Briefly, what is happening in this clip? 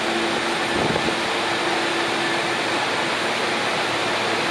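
Nishitetsu 3000 series electric train rolling slowly along a station platform.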